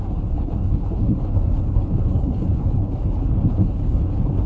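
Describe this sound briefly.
A community bus driving, heard from inside the cabin: a steady rumble of engine and road noise.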